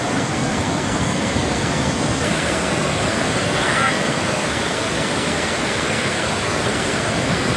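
Steady wash of sea surf breaking on a sandy beach, with a faint short chirp about three and a half seconds in.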